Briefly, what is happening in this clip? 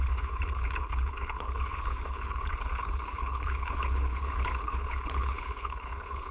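Mountain bike riding over a rough dirt singletrack, heard from a camera mounted on the bike: a steady rumble of wind and vibration on the microphone with tyre noise and scattered knocks and rattles from the trail.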